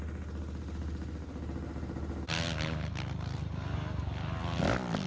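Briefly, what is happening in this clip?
Off-road ATV engine sound.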